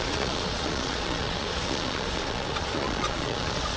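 Belt-driven saw bench running, a steady mechanical noise with a few faint clicks.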